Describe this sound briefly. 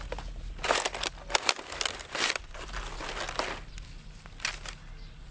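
Dry palm fronds crackling and rustling in a run of irregular bursts as a large stingray is handled and turned over on them.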